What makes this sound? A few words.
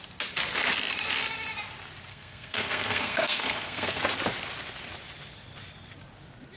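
knocks and bleats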